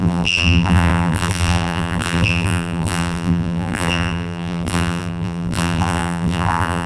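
Table tennis ball being struck back and forth in a rally: sharp clicks of the ball off the paddles and the table every half second to a second, some with a short ringing ping.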